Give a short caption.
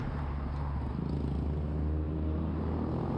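Wind buffeting the microphone of a handlebar-mounted camera on a bicycle picking up speed along a city street.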